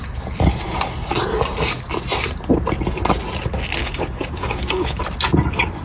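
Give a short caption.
Close-up chewing of a mouthful of burger: soft wet mouth clicks and smacks.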